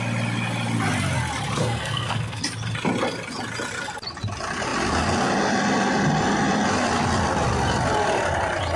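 Powertrac 434 DS Plus tractor's diesel engine running, then revving harder about halfway through as it hauls a trolley loaded with mud through a muddy pit.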